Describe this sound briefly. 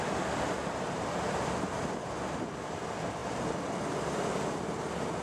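A steady rush of wind and road noise inside the cabin of a 1978 Triumph Spitfire 1500 driving at road speed.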